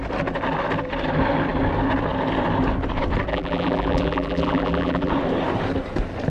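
Specialized Pitch hardtail mountain bike running down a steep, loose dirt slope: tyres crunching and sliding over dust and gravel, with a steady run of rattles and knocks from the bike.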